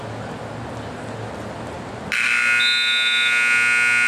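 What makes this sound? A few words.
buzzer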